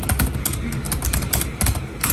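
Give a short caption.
Fast, continuous typing on a laptop's built-in membrane keyboard: a steady patter of many quick, soft key presses with no pauses.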